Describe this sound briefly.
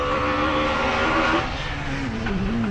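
Two BMW E30 rally cars driven hard one after the other, each engine revving up and dropping back again and again through quick gear changes.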